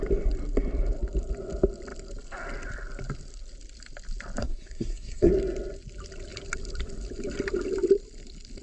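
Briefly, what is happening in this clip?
Water sloshing and gurgling around a swimming diver, dull and muffled as picked up by a camera in a waterproof housing, with scattered sharp knocks and clicks.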